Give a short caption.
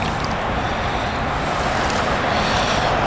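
Steady rush of wind and water noise around a wading angler.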